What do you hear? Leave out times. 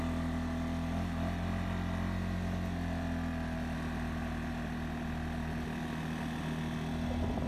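CFMOTO CFORCE 600 ATV's single-cylinder, liquid-cooled engine running steadily under way.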